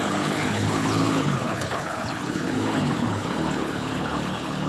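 A motor vehicle's engine running and revving, its pitch rising and falling, over a steady hiss of rain.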